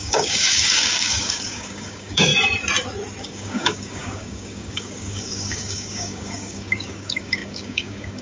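Steel slotted skimmer working between pans: a brief splash as fried gulab jamuns slide into sugar syrup, then a sharp clink of the skimmer against the pan about two seconds in. Faint scattered crackles of hot oil follow as jamuns are fried and lifted out.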